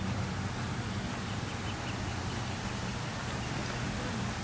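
Steady outdoor background at a ball field: an even low hum with faint, indistinct sounds in the distance and no distinct event.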